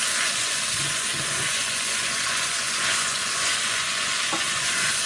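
Amaranth leaves with smoked fish and caterpillars sizzling in a hot stainless steel pot as they are stirred: a steady frying hiss, with a faint click near the end.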